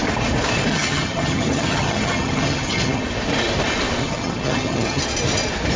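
Rajdhani Express coaches running through a station yard, heard from the side of the moving train: a steady rumble of steel wheels on rail, with scattered clacks as the wheels cross rail joints and points.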